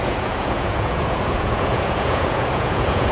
八嗡嗡, Chenggong Township - Standing on the rocky shore
Standing on the rocky shore, Sound of the waves, Very hot weather
Zoom H2n MS+ XY